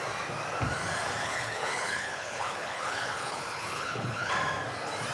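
Several brushless electric off-road RC cars racing, their motors whining up and down as they accelerate and brake, with a sharp knock about half a second in.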